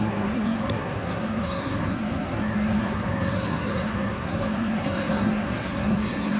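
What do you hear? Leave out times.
Steady low drone of a boat engine, with faint high chirps on and off.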